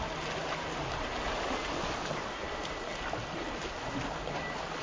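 Steady rush of wind and water heard from aboard a boat, with a faint low hum in the first couple of seconds.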